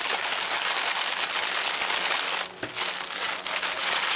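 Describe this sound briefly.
Crushed dry ramyun noodle pieces rattling hard inside a plastic snack bag as it is shaken vigorously to coat them in seasoning powder, with the packaging crinkling in a fast, dense clatter.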